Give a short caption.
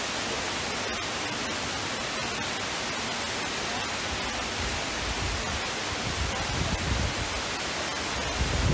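Steady rushing hiss of the Cloud Forest's large indoor waterfall.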